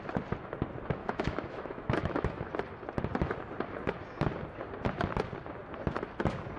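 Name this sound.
fireworks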